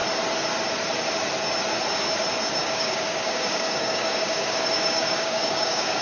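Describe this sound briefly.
Aircraft turbine running steadily: a continuous rushing hiss with a steady whine. The level shifts abruptly a few times.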